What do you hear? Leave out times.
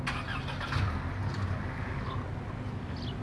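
Bicycle ride ambience: a steady low rumble of the ride and nearby road traffic, with scattered small clicks.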